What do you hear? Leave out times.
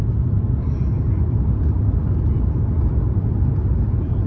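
Steady low rumble of cabin noise inside an Airbus A350-900 on approach, the airflow and Rolls-Royce Trent XWB engines heard from a window seat over the wing.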